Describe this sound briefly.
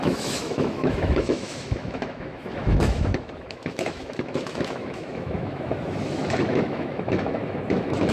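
New Year's Eve fireworks and firecrackers going off in a continuous barrage of cracks and bangs, with several heavier booms among them.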